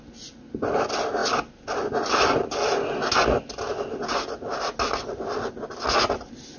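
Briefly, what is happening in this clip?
Felt-tip marker writing cursive letters on paper: the tip scratches along in stroke after stroke, with brief gaps between strokes.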